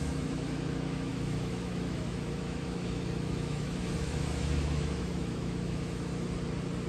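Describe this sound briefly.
A steady low mechanical hum with an even background hiss.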